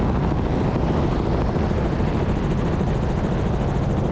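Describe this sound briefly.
Helicopter in flight, its rotor and engine running steadily in a loud, continuous rush, picked up by a camera mounted outside the cabin on the landing skid.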